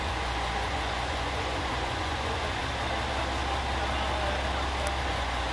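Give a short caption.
Diesel engine of a JR Shikoku 2000 series express railcar idling steadily while the train stands at the platform.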